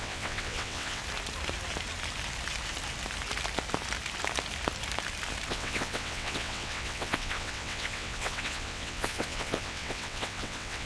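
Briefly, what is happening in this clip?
Gentle autumn rain falling steadily, with many close drops ticking sharply one by one on nearby surfaces.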